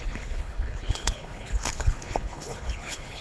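Wind buffeting the microphone with a low rumble, broken by scattered light clicks and knocks. A faint bird chirp comes about a second in.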